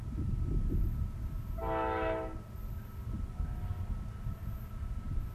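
Raised-letter Nathan K5LA five-chime horn on a GE ES44AH diesel locomotive sounds one short blast about one and a half seconds in. Under it runs a steady low rumble from the approaching train.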